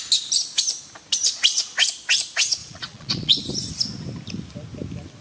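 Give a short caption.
Baby pig-tailed macaque giving a rapid series of short, high-pitched squeaking cries while its mother pins it down on its back.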